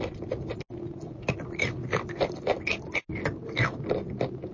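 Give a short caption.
Close-up wet mouth sounds of eating a thick creamy paste: sticky lip smacks, squelching bites and chewing, with many small wet clicks.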